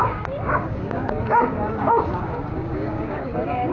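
Dogs barking: a run of short barks in the first half, then quieter voices, with a few sharp clicks among the barks.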